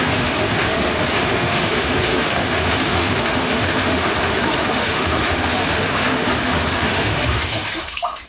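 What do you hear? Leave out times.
Bathtub tap running steadily into a tub of water.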